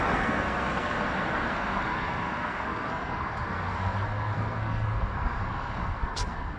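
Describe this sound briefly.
City road traffic.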